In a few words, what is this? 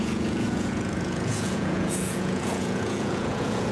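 traffic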